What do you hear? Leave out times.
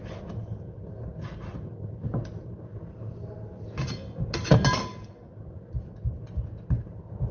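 Broad-bladed kitchen knife slicing squid on a wooden cutting board: irregular taps and knocks of the blade against the wood.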